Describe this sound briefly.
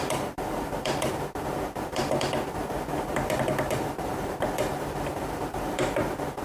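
Small tactile push-buttons on an addressable-LED pixel controller being pressed, clicking singly and in quick bursts of two to four, while its test-mode effects are stepped through.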